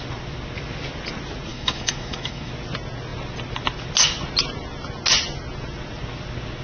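Elephant-toothpaste foam, oxygen-filled soap bubbles from the rapidly decomposing hydrogen peroxide, crackling with scattered small pops, then two louder sharp pops about four and five seconds in.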